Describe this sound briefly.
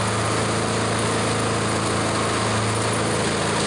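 Esteban 9-in-1 multi-purpose chopper/shredder running steadily under load, its engine driving the cutters as leafy green plants are fed in and shredded.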